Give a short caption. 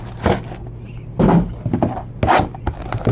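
Plastic and foil trading-card packaging crinkling and tearing as it is handled and opened. Scattered rustles.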